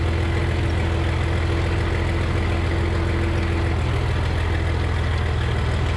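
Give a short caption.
Tractor engine running steadily under load while it powers a feed mixer wagon unloading feed, with a steady drone from the mixer.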